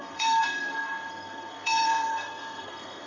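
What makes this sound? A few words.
crossing bell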